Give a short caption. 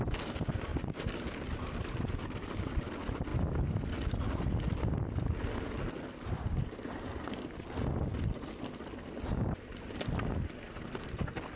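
Mountain bike descending a rough dirt singletrack: tyres on dirt and rock with irregular knocks and rattles from the bike and its handlebar bags over bumps, under a heavy wind rumble on the camera microphone.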